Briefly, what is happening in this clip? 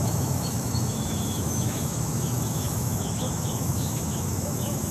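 Wind rumbling on the microphone, with a steady high-pitched insect-like drone and many short chirps or clicks over it.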